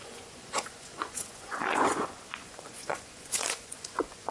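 A black strap being pulled off a plastic-wrapped block of ballistic gel: faint crinkling and rubbing of the plastic wrap, with a brief louder rustle about two seconds in and scattered small clicks and snaps.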